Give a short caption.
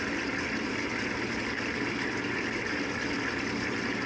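Avanti top-load washing machine filling its tub with water on the medium water-level setting.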